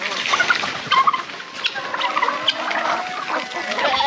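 Royal Palm turkeys calling, a run of short, scattered calls one after another.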